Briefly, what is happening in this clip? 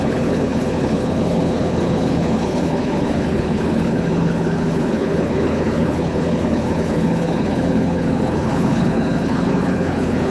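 John Deere 445 garden tractor running steadily under load, with the mower deck cutting wet, tall grass; an even, unbroken engine drone.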